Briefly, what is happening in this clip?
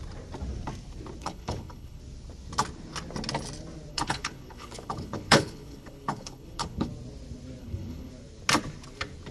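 Scattered clicks and light knocks from handling a brass AC manifold gauge set.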